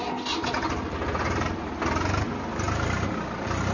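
An engine running loud with rapid low pulsing, shifting in tone several times.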